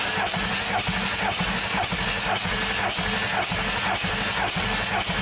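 Audi 3.0 TDI V6 diesel engine being cranked on its starter motor without firing, for a compression test of the third cylinder: a steady loud rush with a regular pulse of compression strokes, starting abruptly and stopping just before the end. The cylinder holds 26 kg/cm² of compression, a healthy reading matching the others.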